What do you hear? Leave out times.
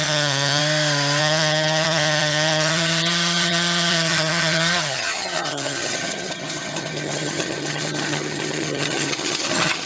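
Modified two-stroke chainsaw, a Husqvarna 372 X-Torque with a Huztl 52 mm big-bore top end and modded muffler, cutting at full throttle with its pitch wavering under load.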